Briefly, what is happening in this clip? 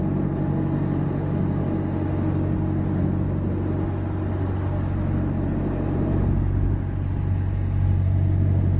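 Engine of a Thai long-tail boat running steadily under way.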